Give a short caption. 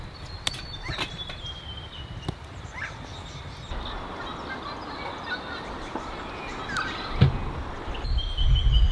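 Birds chirping.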